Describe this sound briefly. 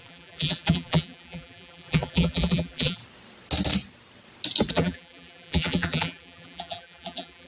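Typing on a computer keyboard.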